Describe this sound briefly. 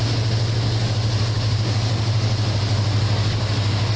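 Passenger train running, heard from inside the coach.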